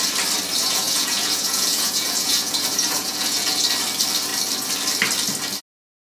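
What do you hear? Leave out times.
Steady hiss of professional-kitchen background noise.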